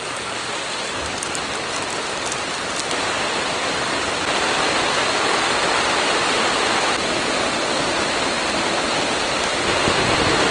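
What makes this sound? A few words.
rain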